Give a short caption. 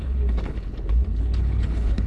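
Off-road 4x4's engine running at low speed, its revs rising and falling as it crawls over a rocky trail, with frequent knocks and rattles throughout.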